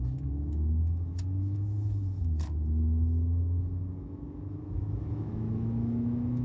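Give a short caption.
2010 Toyota Yaris 1.5-litre four-cylinder with a home-made cold air intake, heard from inside the cabin while accelerating.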